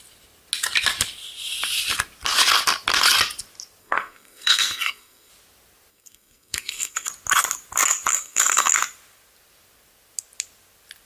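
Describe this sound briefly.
Makeup containers handled over clear slime in a glass dish.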